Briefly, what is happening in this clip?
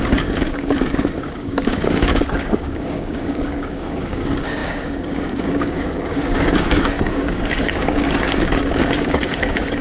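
Mountain bike ridden over a rough dirt trail: tyres rolling on the ground with frequent knocks and rattles from the bike over bumps, and a low rumble of wind on the microphone.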